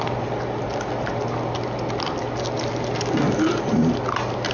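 Small dog chewing dry kibble, with scattered crisp crunches and clicks of kibble on a wooden tabletop, over a low steady hum.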